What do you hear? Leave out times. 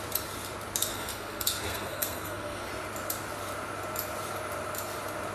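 Hand vegetable peeler scraping down a stalk of white asparagus, stripping the skin in short, sharp, irregularly spaced strokes.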